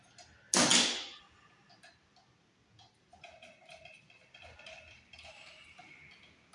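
A screwdriver tightening a wire onto a wiring device's terminal screw: a run of small clicks and faint squeaky scraping. A single sudden loud noise comes about half a second in.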